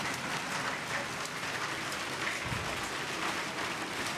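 Hail and heavy rain pelting down: a dense, steady clatter of countless small hits.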